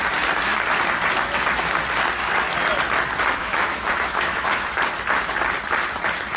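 Audience applauding. The applause thins to separate claps near the end.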